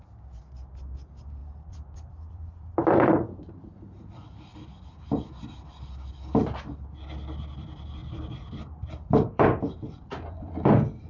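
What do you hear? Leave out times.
Hand-tool work on wood: a series of short, sharp scraping strokes at irregular intervals, with pauses between groups of strokes.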